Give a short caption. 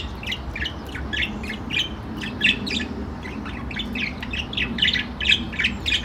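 A mixed flock of budgerigars and zebra finches calling.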